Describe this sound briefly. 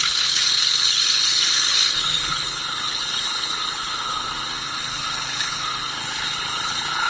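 Small gasoline engine of a homebuilt engine-driven welder running steadily.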